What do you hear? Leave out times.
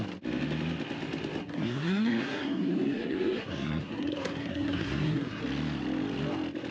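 Dirt bike engine revving up and down with the throttle as it rides over rough rock, with scattered knocks from the ground.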